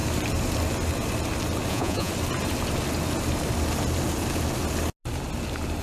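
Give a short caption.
Water at a rolling boil in a large stockpot on the stove, a steady bubbling.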